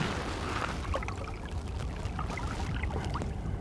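Soft water trickling and light splashing as a small brown trout is held in the river current by hand and let go.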